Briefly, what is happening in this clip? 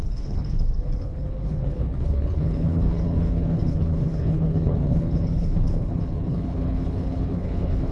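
Honda N-BOX Custom's 660 cc intercooled turbo three-cylinder engine with tyre and road rumble while driving.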